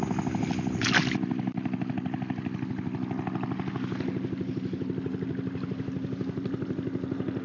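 Bixpy Jet electric jet motor running steadily to push an inflatable paddle board: an even, motor-like hum with a fast, regular pulse.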